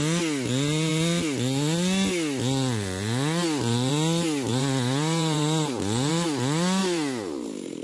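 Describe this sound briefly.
Two-stroke chainsaw cutting into a tree trunk at full throttle, its pitch wavering up and down as it bogs under load and recovers.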